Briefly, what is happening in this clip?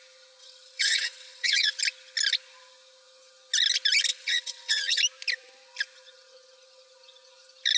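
Short, scratchy, high-pitched bursts of a makeup brush sweeping over the eyelid and palette, played back sped up so they come out as squeaky chirps.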